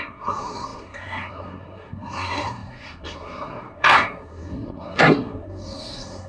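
Steel angle-iron bed rails clanking against the bunk-bed frame as they are handled and set in place: two sharp loud clanks about a second apart near the middle, with lighter clicks and scraping around them.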